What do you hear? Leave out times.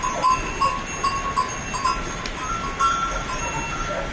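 Goat kids moving about in straw and hay, with scattered rustles and light knocks, over steady chime-like ringing tones.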